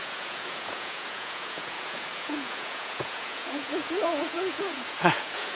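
Steady rush of flowing water. About two-thirds of the way through, a voice murmurs briefly, and a short sharp sound comes just before the end.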